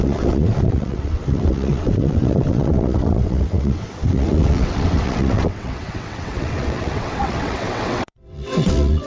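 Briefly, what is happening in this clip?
Wind buffeting the microphone over the wash of surf breaking on a rocky shore. It gusts and eases, with a couple of brief lulls.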